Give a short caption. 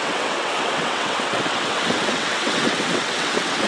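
Pacific surf breaking and washing up a beach as a continuous rushing wash that swells and eases with the waves, with wind buffeting the microphone.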